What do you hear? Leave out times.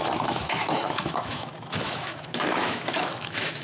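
Clear plastic shrink wrap crinkling and tearing as it is pulled off trading-card boxes, in irregular crackles throughout.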